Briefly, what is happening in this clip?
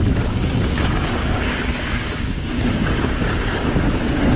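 Wind buffeting the microphone as a mountain bike rides fast down a downhill trail, with tyre rumble and the bike rattling and knocking over bumps.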